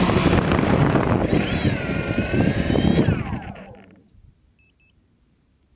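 Quadcopter drone's electric motors and propellers running with a wavering whine, then spinning down with a falling whine and stopping about three and a half seconds in, the drone landed on the ground.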